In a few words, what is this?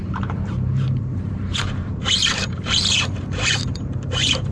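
fishing reel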